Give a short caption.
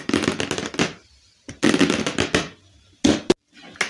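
Hands handling a cardboard toy box: short bursts of taps, clicks and rubbing on the cardboard, separated by brief quiet gaps.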